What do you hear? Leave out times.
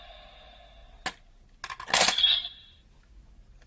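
Hard plastic clicks and clatter from handling DX Kamen Rider Saber toys, taking Wonder Ride Books out of the holder and swapping them. There are a few sharp single snaps.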